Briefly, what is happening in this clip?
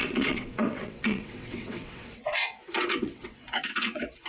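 A Forstner bit is handled and fitted into a drill press chuck, with scattered metallic clicks and taps.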